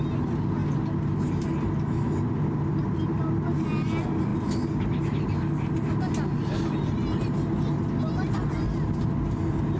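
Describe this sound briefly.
Cabin noise of a Boeing 737-800 taxiing after landing: the steady hum of its CFM56-7B turbofans at idle, with several constant tones. Faint passenger voices come through now and then.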